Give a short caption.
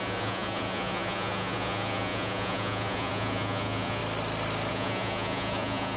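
Woodland Mills HM130MAX portable bandsaw mill running steadily, its single-cylinder petrol engine under load as the blade cuts along a squared log.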